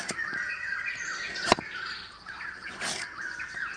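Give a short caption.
Heavy cleaver chopping slices off a root on a wooden block.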